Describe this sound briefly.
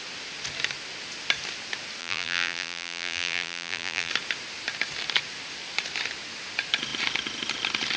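Aluminium walking stilts stepping through crunchy snow: irregular crunches and short clicks as the stilt feet pack the snow down.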